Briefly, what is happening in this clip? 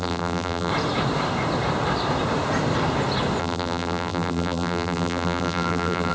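Small industrial steam tank locomotive working a passenger train towards the listener, a steady sound of the engine working and the train running on the rails.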